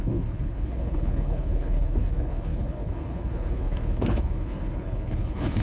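A car's steady low rumble, with one short knock a little over three and a half seconds in and a few light clicks near the end.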